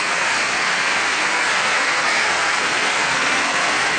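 Large concert audience applauding steadily.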